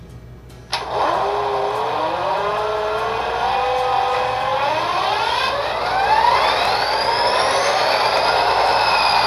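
Econami DCC sound decoder in an HO scale Athearn SD40-2 playing a simulated EMD diesel start-up through the model's small onboard speaker. The sound cuts in suddenly about half a second in, then the engine winds up with a whine that rises steadily in pitch over several seconds.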